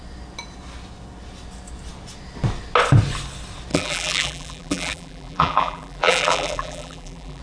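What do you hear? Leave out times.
Wooden spoon stirring cooked penne in a stainless steel mixing bowl.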